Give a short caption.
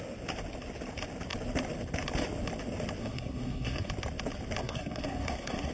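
Mountain bike riding fast down a rocky, rooty dirt trail, heard from a camera on the rider: a rumble of tyres and wind on the microphone with many rapid clattering knocks and rattles from the bike over the rough ground.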